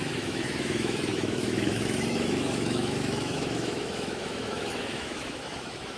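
Motorcycle engine running steadily while riding, heard from on the bike. Its note swells a little about one and a half seconds in and eases off toward the end.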